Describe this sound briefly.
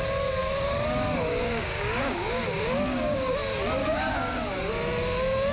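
FPV drone's brushless motors and propellers whining.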